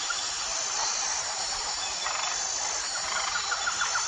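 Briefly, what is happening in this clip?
Insects buzzing steadily on a high pitch.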